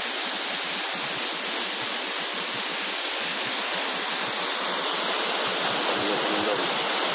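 Tall waterfall plunging onto a rocky pool, making a loud, steady, even rush of falling water and spray.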